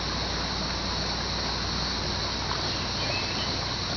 中路坑, 埔里鎮桃米里 - Bird calls
Crowing sounds, Bird calls, Early morning, Stream
Zoom H2n MS+XY